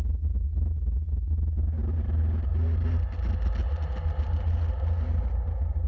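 Low, steady rumbling drone of a thriller's suspense underscore, with faint higher tones coming in near the middle.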